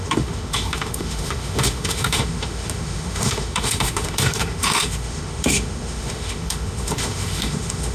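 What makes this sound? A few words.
power screwdriver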